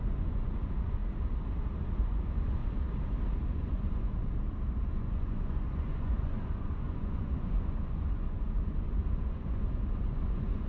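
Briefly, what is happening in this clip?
Steady road and engine noise of a car driving, a continuous low rumble with tyre hiss and no changes.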